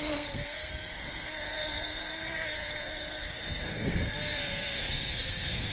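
Tandem rope pulley running along a steel zipline cable: a steady whine that slowly falls in pitch, over wind noise, with a brief low rumble about four seconds in.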